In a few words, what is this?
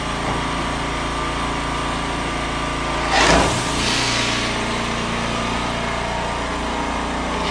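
electric drill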